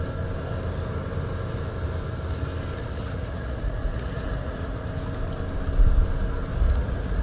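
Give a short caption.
Steady machinery hum with several constant tones, over a gusty low rumble of wind on the microphone.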